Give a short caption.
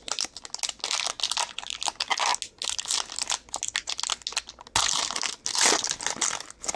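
Foil wrapper of a football trading-card pack crinkling as it is handled and torn open by hand.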